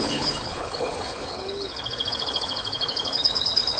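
A small songbird singing: thin, high whistled notes, then from about halfway a fast, wavering trill.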